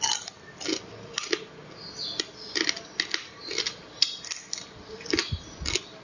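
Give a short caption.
Close-up eating of small crabs: shells and claws cracking and crunching between teeth and fingers, a quick irregular run of sharp crackles with chewing in between.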